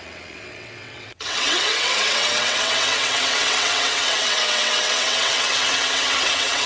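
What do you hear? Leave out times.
A bench grinder spinning down.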